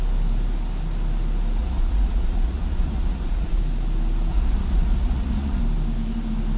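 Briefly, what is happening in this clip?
2000 Toyota 4Runner engine idling steadily through a Flowmaster Super 40 series exhaust, a deep even rumble.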